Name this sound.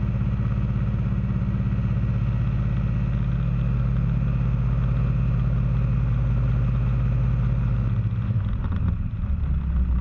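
aircraft engine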